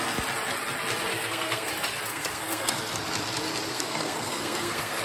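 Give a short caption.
Model electric trolley running on its track, a steady motor hum with wheel rumble and faint clicking over the rails.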